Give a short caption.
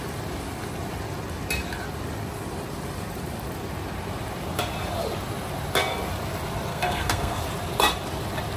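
Stir-frying in a wok.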